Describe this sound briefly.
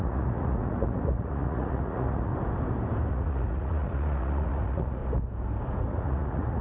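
Car driving along a bridge roadway: steady, loud rumble of road and wind noise.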